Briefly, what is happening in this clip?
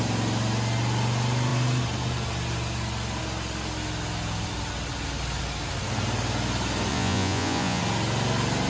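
Moto Guzzi V7 850's air-cooled transverse V-twin running under load on a chassis dynamometer, its rear tyre spinning on the roller. The engine revs climb several times and drop back as it is run through the rev range for fuel-map tuning.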